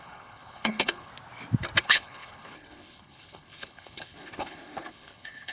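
Crickets chirping as a steady high thin drone, with a few sharp light clicks and knocks as the portable garage's frame pipes and fittings are handled and fitted together.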